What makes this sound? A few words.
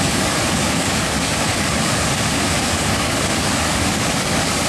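stream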